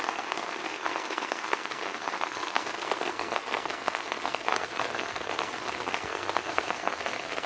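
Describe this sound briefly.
Steady rain falling.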